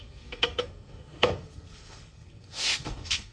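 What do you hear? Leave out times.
Four-way cross lug wrench clinking and clanking on a truck wheel's lug nuts: an irregular scatter of sharp metal knocks.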